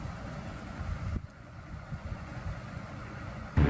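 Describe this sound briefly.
A low outdoor rumble.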